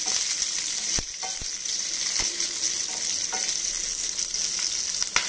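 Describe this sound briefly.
Green chillies, crushed garlic, cumin and mustard seeds sizzling in hot oil in a stainless steel pan, a steady frying hiss with occasional sharp clicks: the tempering stage of the dish.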